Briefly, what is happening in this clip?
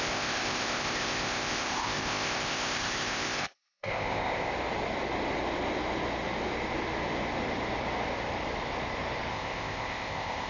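Multnomah Falls' water plunging and splashing: a steady rushing noise.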